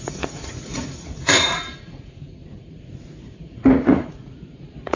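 Wire whisk scraping around a stainless steel mixing bowl as milk is beaten into eggs and sugar. About one and a half seconds in it clanks against the bowl with a short metallic ring. A dull knock follows near four seconds, and a few light clicks near the end.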